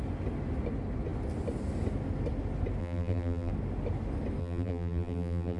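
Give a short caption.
Heavy truck heard from inside the cab while driving: a steady low engine and road rumble.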